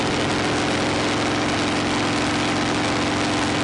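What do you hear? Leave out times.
Loud, steady engine drone with a constant hum that does not change in pitch or level.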